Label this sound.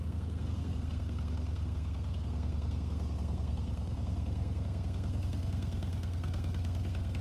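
motorcycle engine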